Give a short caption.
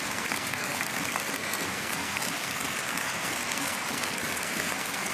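Large football-stadium crowd applauding steadily.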